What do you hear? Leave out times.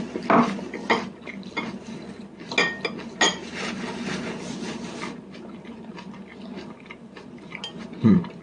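A toddler's metal spoon scraping and clicking against a plastic divided baby plate, with scattered light clinks and some chewing.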